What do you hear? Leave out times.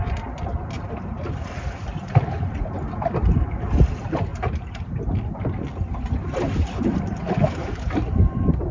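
Wind and water noise around a small boat drifting on open water, a steady low rumble.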